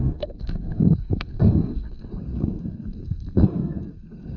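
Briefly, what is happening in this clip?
Underwater camera audio as a diver handles a speared wahoo: muffled gurgling water and knocks of handling, with a few sharp clicks. A high steady whine of a boat motor heard through the water comes and goes.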